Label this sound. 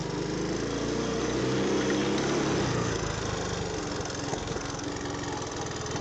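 ATV engine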